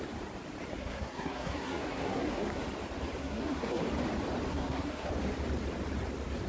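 Wind buffeting the microphone in a low rumble, over the wash of sea waves against the concrete tetrapods of a breakwater.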